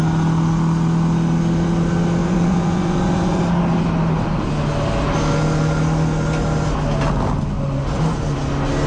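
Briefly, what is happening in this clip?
BMW 318ti Cup race car's four-cylinder engine running hard at racing speed. Its note holds steady for long stretches.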